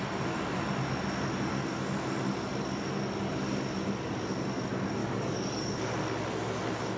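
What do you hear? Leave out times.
C-130 Hercules's four Allison T56 turboprop engines running on the ground as the aircraft taxis: a loud, steady propeller and engine drone with a high turbine whine.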